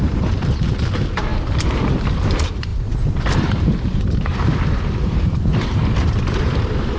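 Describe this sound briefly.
Giant Trance full-suspension mountain bike ridden fast down a dirt singletrack: a constant heavy rumble of wind buffeting the microphone and tyres rolling over dirt. Frequent sharp rattles and knocks from the bike over bumps run through it.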